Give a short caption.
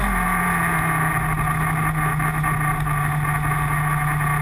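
IAME Leopard 125cc two-stroke kart engine running hard at high revs.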